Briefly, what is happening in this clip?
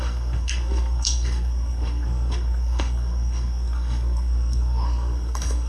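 Close-up mouth sounds of someone chewing and biting soft boiled potato, with scattered small clicks over a steady low hum.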